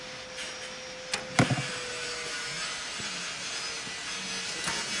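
Recurve bow shot: a sharp snap as the string is released about one and a half seconds in, then another sharp knock near the end, over a faint steady hum.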